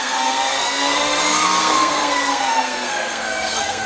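Harley-Davidson LiveWire electric motorcycle's motor whining under way, a whine of several tones that rises in pitch for about two seconds, sinks lower around three and a half seconds in, then climbs again at the end as the bike speeds up, eases off and speeds up again.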